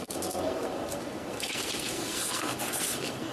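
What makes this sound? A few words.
paper rustling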